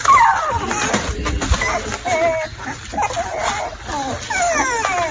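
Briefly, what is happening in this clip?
Young puppies whining and squeaking: many short, high-pitched cries, several sliding down in pitch, overlapping one another.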